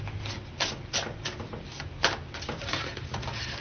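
A deck of tarot cards being shuffled by hand: irregular sharp clicks and snaps of cards slipping against each other, a couple a second, with one louder snap about two seconds in.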